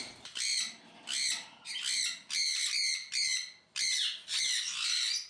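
Sun conure screeching: a rapid run of about ten harsh, shrill squawks, roughly one every half second.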